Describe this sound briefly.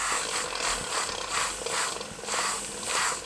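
Miniature live-steam beam engine running off its small boiler: a steady hiss of steam, with stretches of quick rhythmic puffing from the engine's exhaust that come and go.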